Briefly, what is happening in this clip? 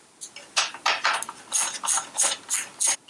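Hand tools clicking and clinking against metal parts of a bare engine on a workbench: a few single clicks.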